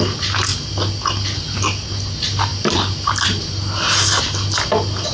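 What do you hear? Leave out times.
Close-miked eating: irregular crisp crunches and chewing as mouthfuls of rice mixed with fried bitter gourd are eaten by hand, over a faint steady low hum.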